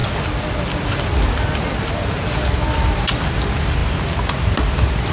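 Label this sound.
animal chirp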